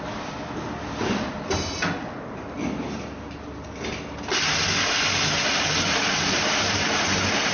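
Light clicks and rustles of material being handled at the sewing machine, then, about four and a half seconds in, a loud, steady hiss of air starts suddenly and keeps going.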